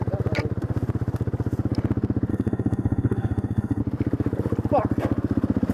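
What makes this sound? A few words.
dirt bike engine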